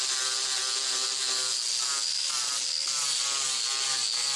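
DeWalt angle grinder with a coarse flap sanding disc running against a cured fiberglass and resin patch, a steady whine that wavers slightly in pitch as it grinds, roughing up the surface so the next layer of mat will bond.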